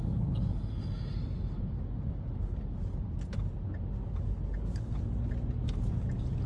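Steady low rumble of a car cabin, engine and road noise picked up by a phone's microphone, with a few faint clicks in the second half.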